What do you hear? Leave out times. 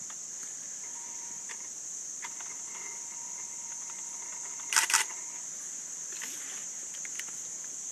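Steady high-pitched drone of forest insects, with a few sharp clicks.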